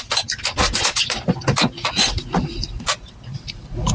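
Close wet chewing and lip-smacking of a person eating ripe mango, a rapid run of sharp mouth clicks that thins out near the end.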